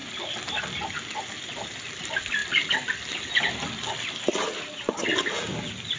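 A ladle stirring snail fry in a metal pot, scraping and knocking against the pan over a steady sizzle. Chickens cluck now and then in the background.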